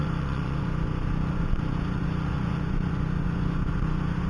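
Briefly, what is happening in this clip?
Oka walk-behind tractor's single-cylinder Lifan petrol engine running steadily under load while its tiller tines work the soil.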